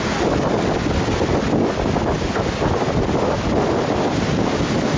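Ocean surf breaking against rocks and rushing over the rocky shore, with wind buffeting the microphone: a steady, unbroken rush.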